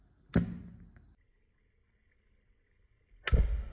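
Two sharp pops from a long lighter igniting acetylene gas over a beaker of calcium carbide reacting with water: a short one about half a second in, then a louder, deeper one near the end as the gas catches fire in the beaker and trails off.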